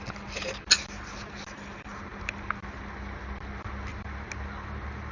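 Steady low hum and hiss of room noise, broken by a few short sharp clicks: the loudest about a second in, two fainter ones about a second and a half later.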